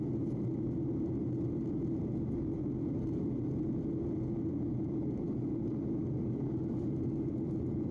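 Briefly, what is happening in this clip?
Steady low drone of an airliner's jet engines and rushing airflow heard inside the passenger cabin during the climb after take-off, with a faint thin high whine riding on top.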